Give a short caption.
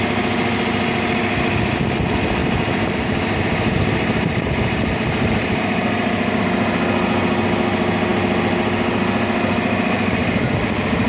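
7.5 HP high-pressure piston air compressor running steadily: an electric motor drives the multi-cylinder finned pump as it charges its 500-litre tank.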